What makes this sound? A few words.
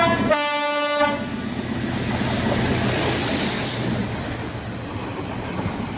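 freight train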